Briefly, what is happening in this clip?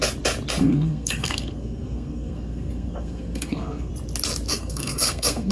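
Boiled crawfish shells being cracked and peeled by hand and eaten.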